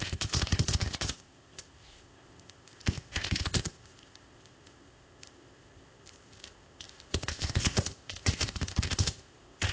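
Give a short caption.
Typing on a computer keyboard.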